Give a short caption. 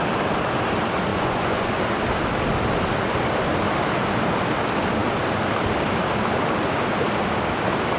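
Rushing river water tumbling over rocks, a steady, unbroken hiss of whitewater.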